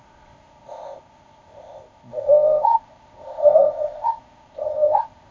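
Cupped-hand whistle blown by a person, sounding like a dove's coo. A faint breathy try comes about half a second in, then three whistled notes, each held steady and then jumping up in pitch at its end.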